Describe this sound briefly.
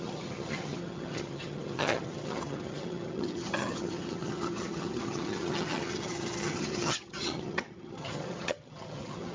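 Kitchen work sounds: scattered knocks and clatter of knives, utensils and dishes over a steady low hum of kitchen equipment.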